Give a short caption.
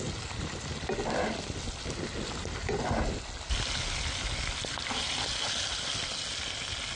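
Steak sizzling in hot fat with thyme and garlic in a cast-iron skillet.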